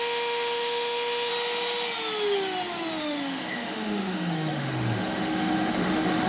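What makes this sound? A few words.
router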